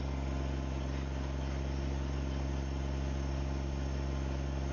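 Kubota BX25D compact tractor's three-cylinder diesel engine running steadily while the front loader tips out a bucket of gravel.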